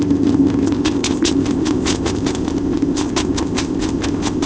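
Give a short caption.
Kitten purring close to the microphone, a steady low throbbing hum, with many quick irregular clicks over it from the kitten suckling on its paw.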